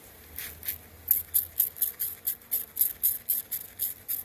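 Hand trigger spray bottle squirting a package of honey bees in quick, repeated short hisses, about four a second.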